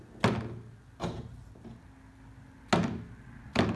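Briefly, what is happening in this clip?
Small parts from a 1970s Mini Tonka garbage truck, wheels among them, dropped one at a time into a plastic tub of soapy water, each landing with a short knock against the tub.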